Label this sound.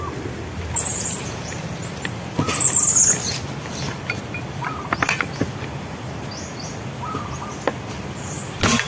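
air rifle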